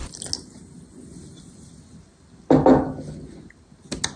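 Light clicks and knocks from a glass mixing bowl and kitchen utensils being handled. There are a few faint clicks at first, then one sharper knock with a short ring past the middle, and a few more clicks near the end.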